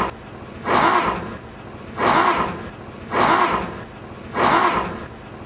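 Car engine cranking slowly on a nearly dead battery: the starter labours through about one slow turn a second, each a surge that fades, and the flooded engine does not catch.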